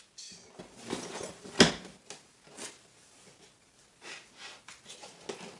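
Cardboard faucet box being handled and turned over on a countertop: scraping and rustling of cardboard, with one sharp knock about one and a half seconds in.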